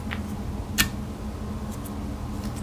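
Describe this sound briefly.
Hands handling a pink snap-lock plastic tub of slime over a glass dish.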